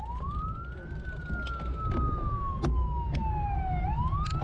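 Emergency vehicle siren wailing: its pitch climbs quickly, sinks slowly over about three seconds, then climbs again near the end. A steady low rumble runs underneath.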